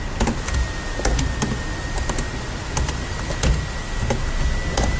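Computer keyboard keystrokes, faint and irregular, as a line of code is typed.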